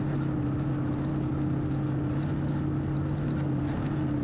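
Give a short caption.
Snowmobile engine running at a steady speed under way, with a constant hum and a haze of track and wind noise.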